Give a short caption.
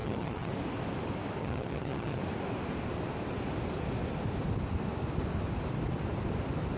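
The Budhi Gandaki river's white-water rapids rushing over rocks.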